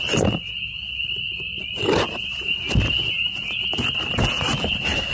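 Folding pocket knife slicing the packing tape on a cardboard box: several short scraping cuts and one sharp click about two and a half seconds in. A chorus of frogs calls steadily behind them.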